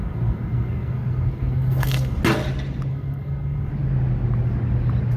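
A sling whooshes through a throw, followed about half a second later by a single sharp smack with a short ringing tail, the loudest sound, over a steady low hum.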